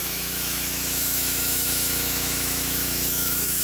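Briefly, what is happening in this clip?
Pressure washer running: a steady motor drone under the hiss of the water spray.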